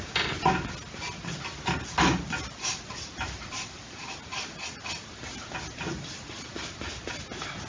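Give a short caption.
Paintbrush bristles scratching acrylic paint onto a stretched canvas in many short strokes, a faint rubbing.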